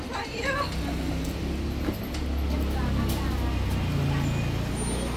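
A 2021 Edison Motors Smart 093 electric bus standing close by at the kerb, giving a steady low hum that swells about half a second in and holds. People's voices are heard briefly near the start.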